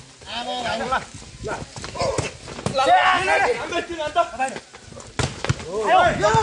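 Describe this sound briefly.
A volleyball being struck: a few sharp smacks of hands on the ball.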